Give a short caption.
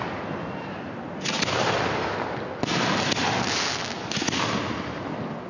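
Aerial fireworks shells bursting overhead in quick succession, sharp booms each trailing off.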